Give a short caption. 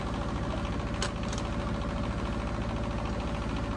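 Wood-Mizer LT28 portable sawmill's engine idling steadily.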